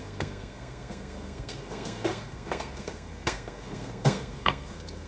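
Scattered light taps and knocks on a floured work board as bread dough is shaped by hand, with two sharper knocks near the end as a wooden rolling pin is picked up and set down on the board.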